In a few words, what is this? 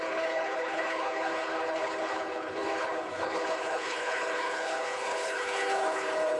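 freight train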